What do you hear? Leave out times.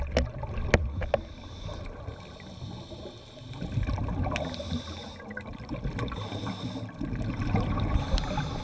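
Water splashing and rushing past the hulls of a sailing catamaran under way, swelling and easing in irregular surges.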